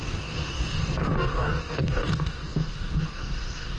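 Steady roar of Horseshoe Falls' water pouring over the brink, with wind buffeting the microphone. A few sharp knocks come about halfway through.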